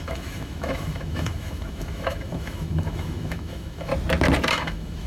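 A damp cloth wiping the plastic casing and tubing of a nebulizer compressor, making faint rubbing and handling noises. There is a short swish just after the start and light scattered clicks, then a quick cluster of sharper clicks and taps about four and a half seconds in, the loudest of them.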